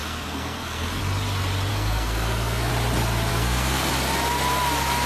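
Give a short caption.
Case backhoe loader's diesel engine running under load as it works the mud, its pitch stepping up and down as the revs change.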